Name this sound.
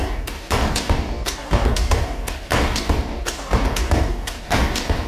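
thumps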